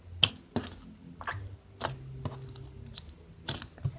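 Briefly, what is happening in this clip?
Floam slime, glue slime packed with foam beads, being squeezed and kneaded by hand: irregular crunchy crackles and squishes.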